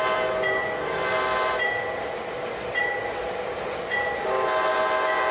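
Diesel horn and bell from the onboard sound system of an O gauge CSX Dash 8 model locomotive. The multi-note horn sounds, breaks off about half a second in, and sounds again about four and a half seconds in, while the bell rings steadily about once a second over a running rumble.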